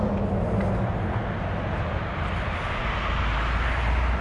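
Steady outdoor traffic noise: a low rumble with a hiss over it, swelling a little near the end.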